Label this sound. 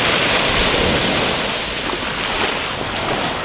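ocean waves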